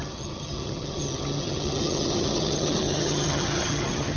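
A minibus approaching on a wet road and passing close by, its engine and tyre hiss getting louder to a peak about three seconds in.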